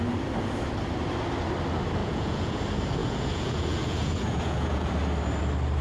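Street traffic noise with a vehicle engine's steady low hum, which grows stronger about halfway through.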